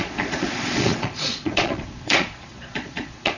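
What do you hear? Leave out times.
Footsteps of upstairs neighbours walking on a noisy floor, heard through the apartment ceiling as irregular knocks and thuds, some in quick runs.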